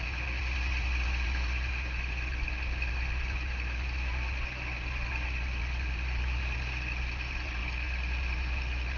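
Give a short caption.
Fishing boat's engine running steadily under way, a deep, even hum.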